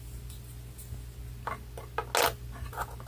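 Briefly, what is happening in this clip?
A few light clicks and taps of small 3D-printed plastic model parts being handled and set down.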